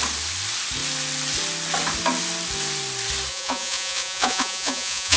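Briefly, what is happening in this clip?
Sliced onions and green bell peppers sizzling in olive oil in a frying pan while being stirred with a wooden spatula, a steady sizzle with the spatula scraping and tapping against the pan now and then.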